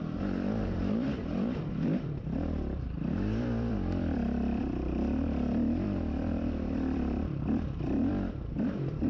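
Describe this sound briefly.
Dirt bike engine being ridden hard on a trail.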